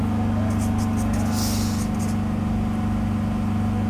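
Steady low hum with a few faint scratchy strokes of a marker writing on a whiteboard, mostly around the middle.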